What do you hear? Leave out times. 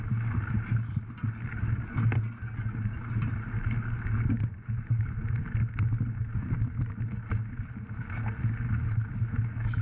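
A bike ridden fast over rough forest ground.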